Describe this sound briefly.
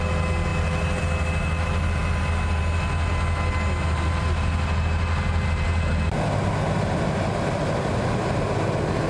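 Diesel engines of Claas tractors running steadily under load as they pull Lemken ploughs and cultivation implements through the soil.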